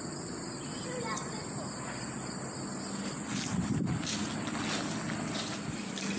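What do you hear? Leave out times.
Outdoor ambience: faint, indistinct voices now and then over a steady high insect drone, with a few sharp knocks of handling.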